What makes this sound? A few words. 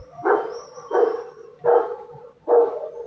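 dog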